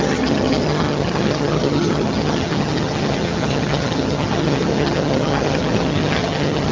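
Indoor swimming pool hall ambience: a steady, echoing wash of water noise from swimmers splashing, with faint indistinct voices.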